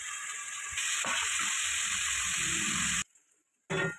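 Whole brinjals frying in spiced oil in a wok: a steady sizzle that gets louder about a second in, with a single sharp tap just after. The sizzle cuts off abruptly near the end, and a short sound follows.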